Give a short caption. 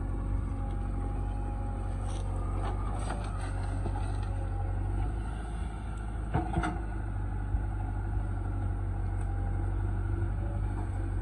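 Diesel engines of a JCB 3DX backhoe loader at work and a Mahindra Yuvo tractor standing by, a steady low running sound. A few brief knocks.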